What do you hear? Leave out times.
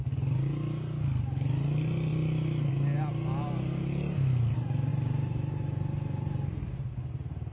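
A small motor scooter engine running steadily, its pitch dipping and returning several times, with people talking over it.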